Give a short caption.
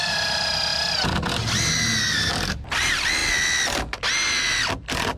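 Cordless drill driving screws into wood framing.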